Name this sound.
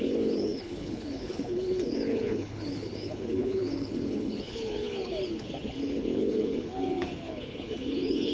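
pigeon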